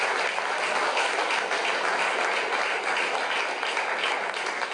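Audience applauding at the end of a stand-up set: many hands clapping together in a steady wash.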